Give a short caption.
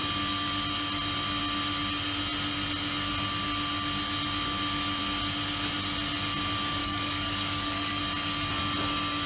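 Vogtland HPC Flex V-200 twin-spindle CNC horizontal machining centre running, its spindles working at the workpieces: a steady whine over machine noise.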